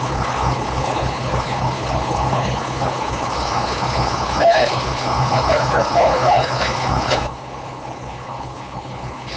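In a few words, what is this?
boat engine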